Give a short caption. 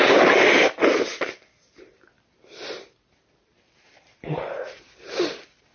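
A person with a cold blowing their nose hard: several long noisy blasts in quick succession.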